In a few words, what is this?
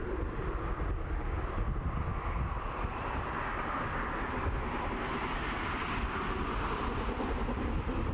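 steam locomotive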